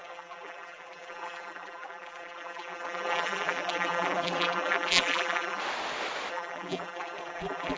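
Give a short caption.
Small waves washing against a rocky shoreline, with wind.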